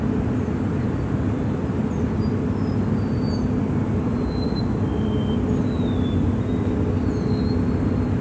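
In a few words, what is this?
bird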